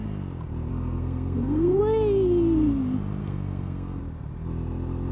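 Triumph Scrambler 400 X's single-cylinder engine running steadily at low speed on a rough dirt track. From about one and a half seconds in, a louder pitched sound rises quickly and then falls slowly for about a second and a half over the engine.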